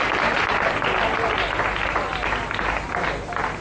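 Studio audience applauding, the clapping thinning out and fading toward the end.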